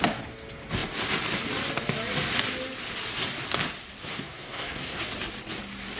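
Thin plastic wrapping crinkling and rustling as it is pulled open around a wheel in a cardboard box. It starts loud about a second in and settles into lighter handling rustles with small knocks.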